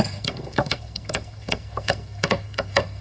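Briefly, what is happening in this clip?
Knives chopping a firm white vegetable into cubes on wooden chopping blocks.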